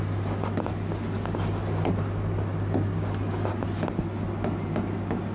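Stylus tapping and scratching on an interactive touchscreen board: about ten light, irregular taps, over a steady low hum.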